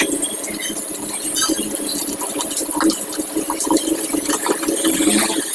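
Wet, squishy sounds of a thick ground urad and moong dal batter being beaten by hand in a steel bowl, with scattered light clicks.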